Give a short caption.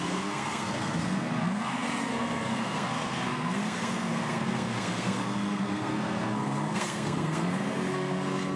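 Stockcar engines revving up and down over and over as several cars race around a dirt oval.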